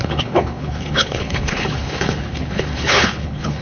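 Bubble wrap being handled and pulled off an item being unwrapped: a run of small crinkles and crackles, with a louder rustle about three seconds in.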